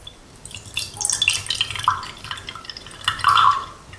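Lemon juice poured from a glass bowl into a glass mug, trickling and splashing into the glass. It starts about a second in and is loudest near the end.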